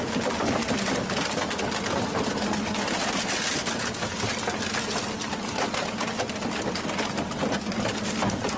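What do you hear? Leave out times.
A machine running with a steady, rapid mechanical rattle and a low hum underneath.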